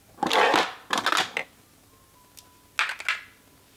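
Lipstick tubes and clear acrylic organizer trays clicking and clattering together as lipsticks are handled and slotted into place, in three short bursts with a quiet stretch before the last one.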